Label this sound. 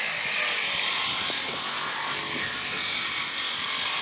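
power tool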